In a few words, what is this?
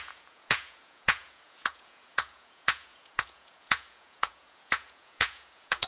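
hammer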